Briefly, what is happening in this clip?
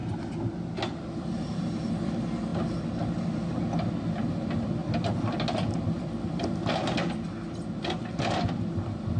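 JCB backhoe loader's diesel engine running steadily while the backhoe digs and dumps earth.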